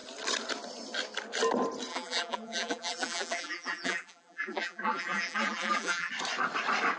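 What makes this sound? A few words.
dog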